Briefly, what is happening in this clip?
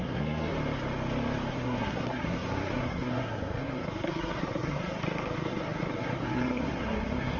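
Dirt bike engine running under way on a gravel road, its pitch rising and falling with the throttle, over a steady rush of wind and tyre noise.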